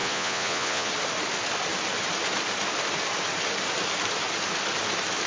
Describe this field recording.
The stream goes over a small waterfall